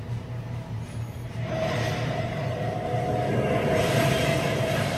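Soundtrack of a film playing on a television: a steady low rumble, joined about one and a half seconds in by a held mid-pitched tone and a hiss that swells near the end.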